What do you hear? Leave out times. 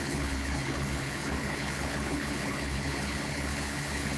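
Propeller engines of a high-wing turboprop transport aircraft running as it taxis.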